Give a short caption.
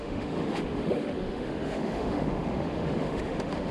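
Steady wind rushing over the microphone, mixed with surf breaking on the beach, with a few faint clicks.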